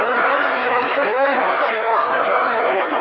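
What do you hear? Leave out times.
A voice received over a CB radio on channel 28 as long-distance skip, talking under a steady hiss of static, with the words hard to make out.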